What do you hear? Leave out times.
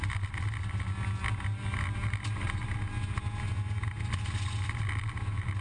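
Rally car's engine running hard under load, heard from inside the cabin as a loud, steady deep drone. Gravel ticks and rattles against the car's body throughout.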